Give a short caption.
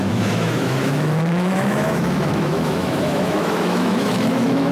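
A field of GT race cars, among them Porsche 911 GT3 Cup cars and an Audi R8 LMS, pulling away one after another and accelerating past at full throttle, their engine notes overlapping and rising through the gears.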